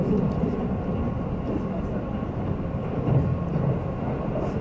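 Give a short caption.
Running noise inside a Keihan Main Line train's passenger car at speed.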